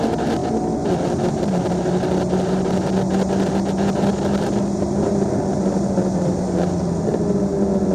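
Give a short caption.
Honda Civic Si's four-cylinder engine at high revs under track driving, heard from inside the cabin.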